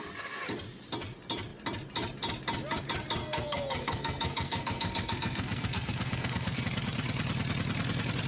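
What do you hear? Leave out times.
Car engine being cranked by its starter.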